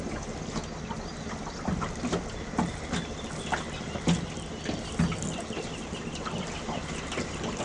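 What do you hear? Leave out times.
Small boat on the water: water lapping against the hull and wind on the microphone, with small clicks and knocks from handling a spinning rod and reel.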